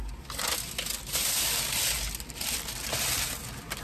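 Paper fast-food takeout bag rustling and crinkling as it is handled and opened, loudest from about one and a half seconds in.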